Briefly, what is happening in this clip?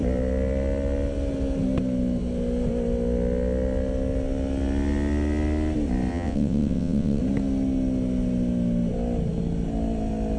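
Yamaha R3's parallel-twin engine through an M4 Street Slayer exhaust with the baffle in, heard on board while riding. The revs rise and fall through the bends.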